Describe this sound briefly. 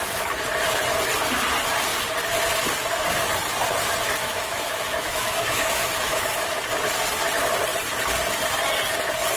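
Electric sheep-shearing handpiece running with a constant hum as it clips through a sheep's fleece.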